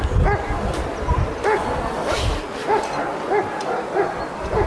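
German Shepherd barking steadily at a motionless helper, about two sharp barks a second: the hold-and-bark of protection work, where the dog guards the decoy without biting.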